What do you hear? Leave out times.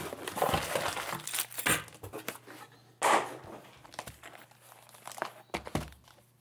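Packaging being handled by hand while a rack cable-management duct is unboxed: cardboard box rustling and scraping, and plastic wrapping crinkling, broken by irregular knocks of the box and metal duct against the table.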